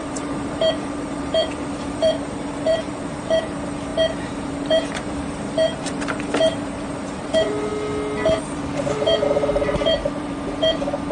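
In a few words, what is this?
medical monitor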